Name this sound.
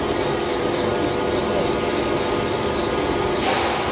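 metalworking machine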